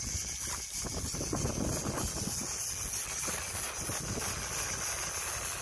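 Wind buffeting the phone's microphone on an open boat at sea, an uneven low rumble with rustling gusts.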